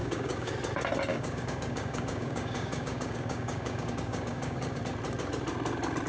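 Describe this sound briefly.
1998 Yamaha YZ125's single-cylinder two-stroke engine idling steadily, running on a new piston and rings.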